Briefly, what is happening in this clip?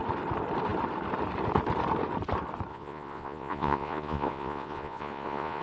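Onewheel XR electric board riding a gravel trail: the steady whine of its hub motor over the crunch of the tyre rolling on gravel, with scattered sharp ticks of stones.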